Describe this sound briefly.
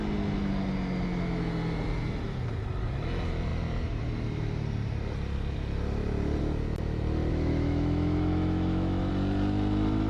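Motorcycle engine under way, its pitch climbing and dropping back several times, the way revs rise through a gear and fall at a shift or when the throttle closes.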